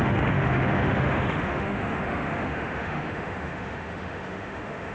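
A car passing close by: engine and tyre noise swell to a peak about half a second in, then fade slowly as it moves away, over a steady low traffic hum.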